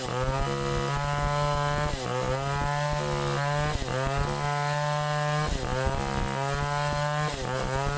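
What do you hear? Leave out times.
Chainsaw ripping a sengon log lengthwise, the engine running at high revs under load.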